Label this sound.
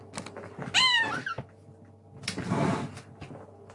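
toddler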